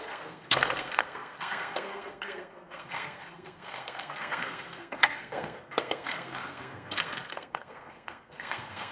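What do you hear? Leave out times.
Long-nardy (backgammon) play.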